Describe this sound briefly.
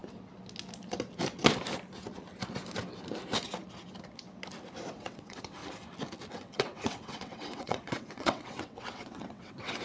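Scissors cutting through a taped cardboard-and-plastic parcel, with paper and plastic tearing and crinkling.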